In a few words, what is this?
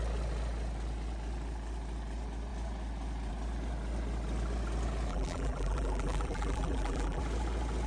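diesel engine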